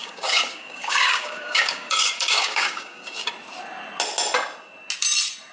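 Chopped radish, onion and tomato with spices and water being stirred by hand in an aluminium pressure-cooker pot: irregular scrapes and clinks against the metal, with a short metallic ring about five seconds in.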